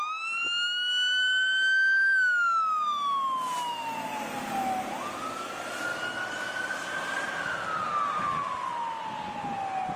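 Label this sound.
siren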